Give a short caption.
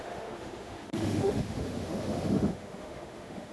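Sea surf breaking and washing up a sandy shore, with wind buffeting the microphone.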